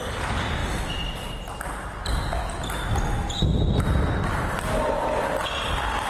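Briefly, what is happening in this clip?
Table tennis rally: the plastic ball clicks off the paddles and the table and bounces on the wooden floor, with a few short high squeaks. The hits echo in a large, bare gym hall.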